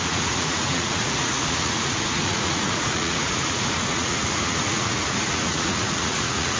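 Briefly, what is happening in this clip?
Steady rush of white water cascading over rock shelves in river rapids, an even wash of noise that holds at one level throughout.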